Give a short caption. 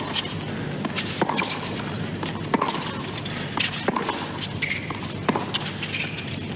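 Tennis rally.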